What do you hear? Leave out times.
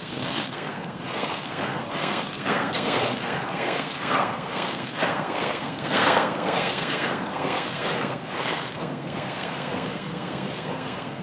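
Hands scooping and crumbling gritty cement powder and small gravel.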